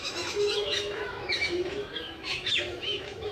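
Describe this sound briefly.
Birds chirping continuously, many quick high chirps overlapping.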